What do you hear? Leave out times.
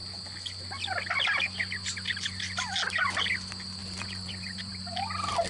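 A flock of budgerigars chirping and chattering.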